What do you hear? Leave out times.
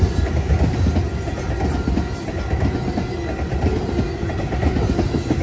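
Steel wheels of a long freight train's tank cars rolling past, a steady rumble with clicking as the wheels cross rail joints.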